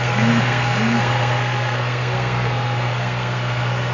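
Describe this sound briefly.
45 hp Kubota tractor's diesel engine running steadily as it pulls a spring-tine cultivator through dry soil, not labouring under the load.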